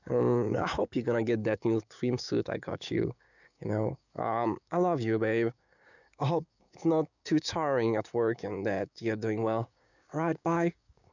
Speech > Solo speech
Surfer dude - Cringe BF voice message
Subject : Recording my friend going by OMAT in his van, for a Surfer like voice pack. Date YMD : 2025 August 06 Location : At Vue de tout albi in a van, Albi 81000 Tarn Occitanie France. Shure SM57 with a A2WS windshield on the left channel, and a Samsung A51 phone on the right channel. Weather : Sunny and hot, a little windy. Processing : Trimmed, some gain adjustment, tried not to mess too much with it recording to recording. Done inn Audacity. Some fade in/out if a oneshot.